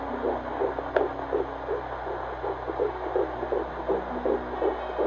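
Unborn baby's heartbeat picked up by a fetal heart monitor pressed to the pregnant belly: a fast, even pulsing, about four pulses a second, over a low steady hum.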